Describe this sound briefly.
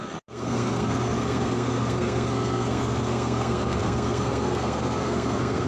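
Heavy diesel machinery on a floating crane running with a steady low drone and a few held tones.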